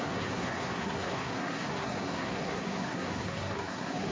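Terex RH120-E hydraulic mining shovel's engines running steadily while the machine works and swings, a constant low hum.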